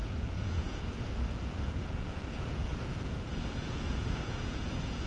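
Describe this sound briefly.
Jet ski running at speed, a steady mix of engine noise and water rushing past the hull, strongest in the low end.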